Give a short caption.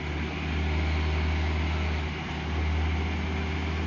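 Skid steer loader's engine running steadily, its low hum swelling and easing as the load changes.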